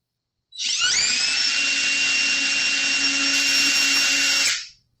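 Cordless drill spinning up and running at a steady speed for about four seconds, drilling into a bass guitar's maple headstock, then stopping abruptly.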